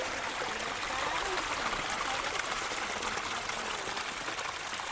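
Steady rushing noise like running water, with faint voices underneath.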